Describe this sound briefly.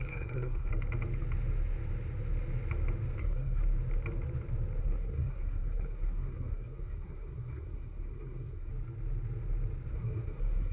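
Wind rushing over a wing-mounted camera on a hang glider in flight: a steady low rumble, with patches of higher fluttering noise coming and going.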